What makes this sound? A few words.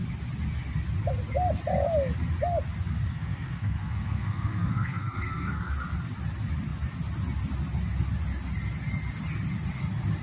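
dove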